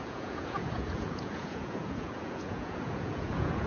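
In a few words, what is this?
ocean waves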